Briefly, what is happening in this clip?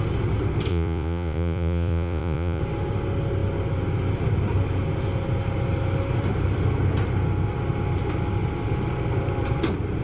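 Kobelco SK200 crawler excavator's diesel engine running steadily under load while it digs and heaps soil, a constant low rumble.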